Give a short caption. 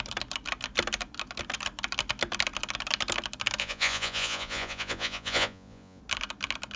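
Typing on a HyperX Alloy Elite 2 mechanical keyboard with HyperX Red linear switches: a fast, dense run of key clacks with two short pauses.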